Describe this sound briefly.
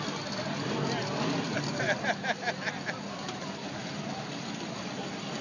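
Race car engines running as the cars circle a dirt oval.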